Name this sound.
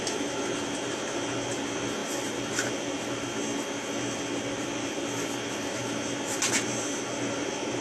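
paintbrush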